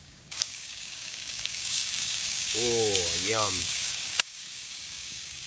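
Tilapia fillets sizzling in garlic butter on a hot camp hotplate. The sizzle comes in suddenly about half a second in and breaks off sharply past the middle, going on more quietly after.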